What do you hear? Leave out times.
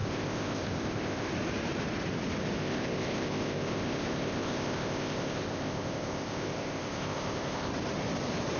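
Steady rush of surf on the shore mixed with wind on the microphone.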